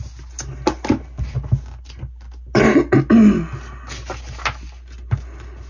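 Sheets of paper being handled and shifted on a desk, with short rustles and light taps, and a person coughing once, the loudest sound, about three seconds in.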